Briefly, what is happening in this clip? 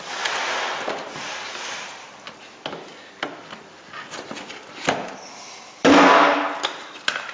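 Clicks, clatter and knocks of engine-bay parts being unclipped and handled by hand.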